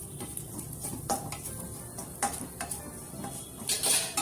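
Grated coconut frying in ghee in a stainless-steel pan, stirred with a spatula: irregular scrapes and knocks of the spatula on the pan over a steady sizzle, the loudest strokes near the end.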